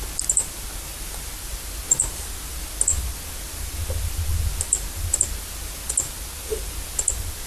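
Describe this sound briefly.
Computer mouse buttons clicking: faint, sharp single and double clicks at irregular intervals, over a low steady rumble.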